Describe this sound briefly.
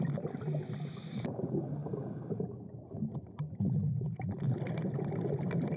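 A diver breathing through a regulator underwater: long stretches of gurgling exhaled bubbles, broken by short pauses between breaths.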